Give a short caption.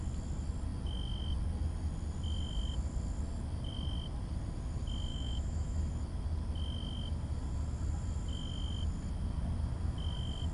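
Insects chirping over a steady low rumble.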